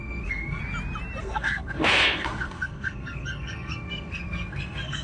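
A high, warbling, bird-like whistle that trills and wavers, broken about two seconds in by one short, loud burst of noise.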